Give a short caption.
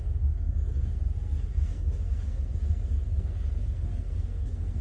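Steady low rumble of the Haramain electric high-speed train running.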